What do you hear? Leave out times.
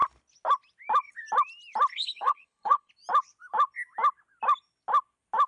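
A bird call repeated over and over.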